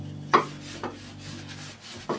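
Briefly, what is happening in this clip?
Wooden rolling pin rolling dough out thin on a countertop: a dry rubbing with about four sharp knocks of the pin against the counter.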